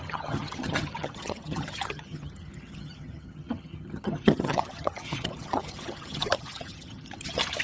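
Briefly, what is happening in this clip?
Irregular small splashes and sloshing of water at the side of a plastic fishing kayak, mixed with light knocks and rustles of handling at the hull.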